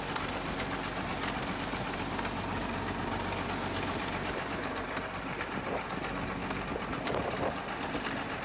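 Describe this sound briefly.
Caterpillar D8 crawler tractor's engine running steadily at idle.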